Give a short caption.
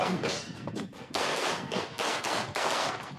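Pistol fired in fast strings of shots, in groups with short pauses between.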